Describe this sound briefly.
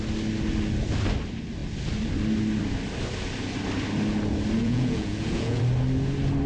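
Jet ski engine running at speed over choppy sea, its pitch repeatedly falling and rising, with spray hissing and splashing off the hull.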